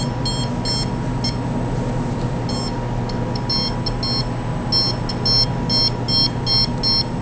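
Handheld EMF meter beeping in short, high-pitched tones as it picks up a signal. The beeps come irregularly at first, then settle into a steady rhythm of about two to three a second from around five seconds in.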